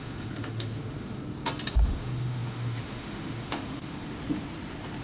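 Potato sev deep-frying in hot oil in a kadhai, with a soft steady sizzle. A metal slotted spoon clinks and scrapes against the pan a few times, loudest about one and a half seconds in.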